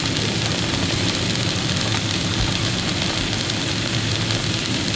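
Fish fillets and small potatoes sizzling steadily on an open electric contact grill, with a low steady hum underneath.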